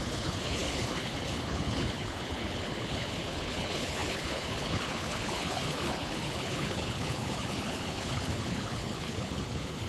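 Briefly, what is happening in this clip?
Ocean surf washing around rocky tide pools, mixed with wind on the microphone: a steady rush with a gusty low rumble.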